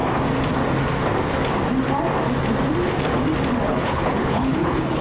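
Interior running sound of an ET127 series electric train with a Toyo GTO-VVVF traction inverter: a steady low hum with whining tones that slide up in pitch several times, over the even running noise of wheels on rail.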